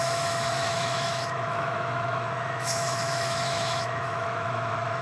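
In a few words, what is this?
lathe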